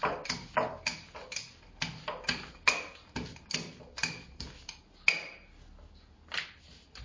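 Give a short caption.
Wooden rolling pin clicking and knocking against a granite countertop as dough is rolled out into a thin sheet, in quick irregular strokes, some with a faint ringing tone.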